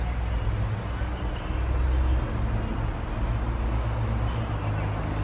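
Steady low rumble of outdoor background noise in a wooded park, with a few faint, short high chirps.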